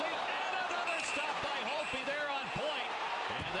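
Ice hockey arena game sound: a crowd of voices over knocks and slaps from sticks, puck and boards as players battle in front of the net.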